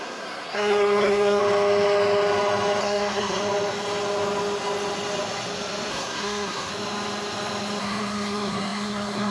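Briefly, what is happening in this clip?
CNC 3040 desktop router engraving wood with a V-bit, giving a steady machine whine. The main pitch shifts between a lower and a higher tone several times as the cut moves along the design.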